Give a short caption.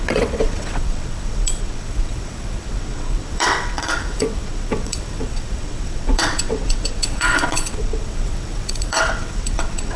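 Light kitchen clinks and taps, about six spread apart: tofu set into a blender cup and measuring spoons knocking against the cup and small glass jars as oil and soy sauce are measured in.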